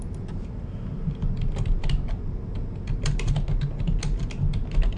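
Typing on a computer keyboard: a run of irregular key clicks that starts about one and a half seconds in.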